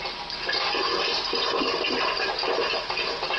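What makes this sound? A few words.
faucet water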